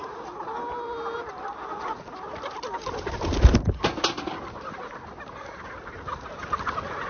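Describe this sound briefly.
A large flock of chickens and roosters clucking continuously as they crowd around feed.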